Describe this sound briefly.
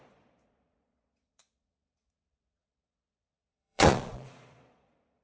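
AR-15 rifle fitted with a Precision Armament Hypertap muzzle brake firing.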